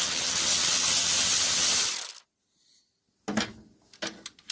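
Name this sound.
ratchet wrench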